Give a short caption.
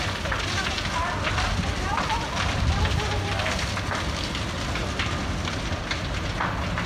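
Large fire burning through a garage and oil-company building.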